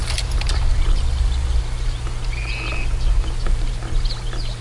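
Outdoor ambience with a steady low rumble and scattered faint bird chirps, including one short, high, steady call about two and a half seconds in.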